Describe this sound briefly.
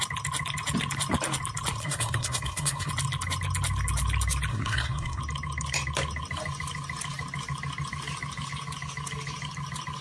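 A small model hot-air (Stirling) engine running.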